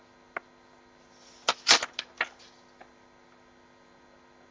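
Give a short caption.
A steady electrical mains hum.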